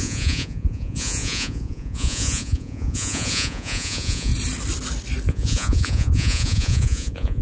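A small metal palette knife scraping and shaving packed sand on the wall of a sandcastle tower, in a series of short gritty strokes about one a second. A low rumble comes in toward the end.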